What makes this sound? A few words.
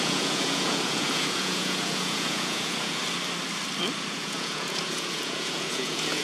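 ambient noise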